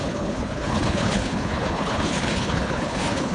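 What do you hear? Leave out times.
Freight locomotive horn sounding a long, a short and a long blast, the chord of several notes over a low rumble.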